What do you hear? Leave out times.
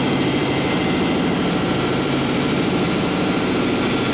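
EF64 1000-series electric locomotive standing with its auxiliary machinery running.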